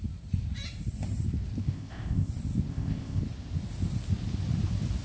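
Wind buffeting the microphone: an uneven, gusty low rumble, with a couple of brief crackles from banana leaves being handled.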